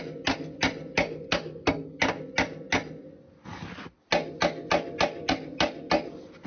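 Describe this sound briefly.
Chipping hammer knocking slag off fresh welds on a steel pipe welded along a snow plow's cutting edge.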